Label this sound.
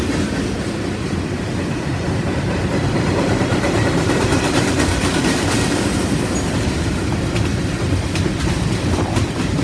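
freight train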